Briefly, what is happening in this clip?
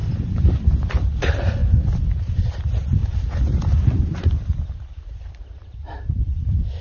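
Low wind rumble on the microphone, rising and falling in gusts, with scattered light clicks and rustles of footsteps through brush.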